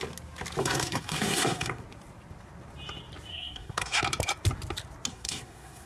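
Clicking and rattling of rubber antennas being handled and screwed onto the threaded metal connectors of a signal jammer. The clicks come in two bursts, about half a second in and again about three and a half seconds in.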